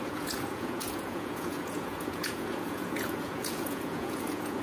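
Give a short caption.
Fingers squishing and mixing cooked rice on a steel plate, with the wet sounds of eating by hand and scattered faint clicks.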